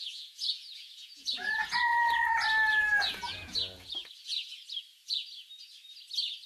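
A rooster crows once, a call about two seconds long starting about one and a half seconds in, over steady, rapid high chirping.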